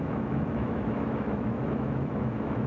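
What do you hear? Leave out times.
Sevtec Scout Twin hovercraft's engine and propeller running steadily at constant speed while it travels across water and thin ice.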